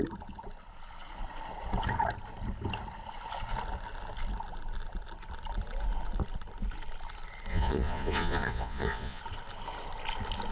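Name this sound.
scuba bubbles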